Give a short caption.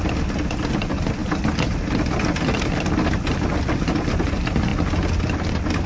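A steady low machine hum under a constant crackle of small clicks.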